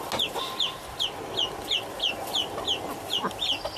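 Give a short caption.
Black Indian Runner ducklings peeping from under their mother.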